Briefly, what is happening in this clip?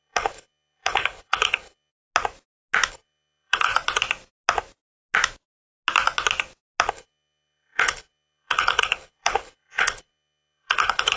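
Typing on a mechanical keyboard: quick runs of key clicks broken by short pauses, with silence between the keystrokes.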